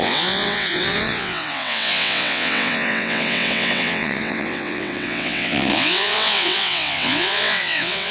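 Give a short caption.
Stihl MS 361 two-stroke chainsaw cutting wood at high revs. Its engine pitch dips and recovers over and over under load, and rises sharply again several times.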